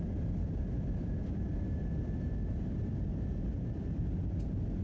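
Steady low rumble of an Airbus A320's engines and rushing air heard inside the passenger cabin during the descent to land. A faint, thin high whine rides over it for the first few seconds.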